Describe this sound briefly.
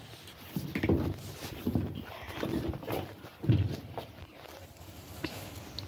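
Irregular low thumps and rubbing from a handheld phone being moved about while it records, its microphone picking up the handling.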